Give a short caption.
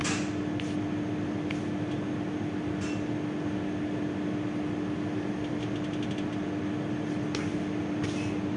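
Steady machine hum with a constant low tone, with irregular light clicks and taps over it.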